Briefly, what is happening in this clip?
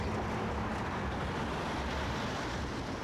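Close city traffic driving past: car engines and tyre noise.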